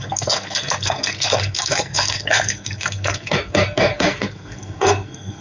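Milk poured from a carton into a blender jar of cut fruit: rapid splashing and dripping, thinning to a few separate drips between about three and five seconds in.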